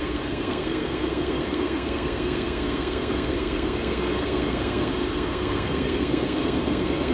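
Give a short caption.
Diesel locomotive engines of a heavy coal train working upgrade under load, a steady droning hum that grows louder as the train approaches, still out of sight.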